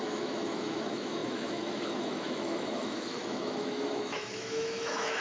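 Vacuum cleaner running steadily with a whine, its hose wand and nozzle run over a cat's fur. About four seconds in, the sound switches to another vacuum with a brighter, louder hiss.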